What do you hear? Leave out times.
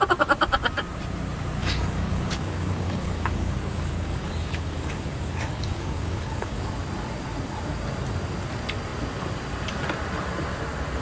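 Steady outdoor hiss with a constant high-pitched band, plausibly insects in the rice paddy.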